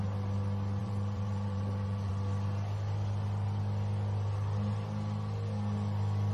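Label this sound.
crane engine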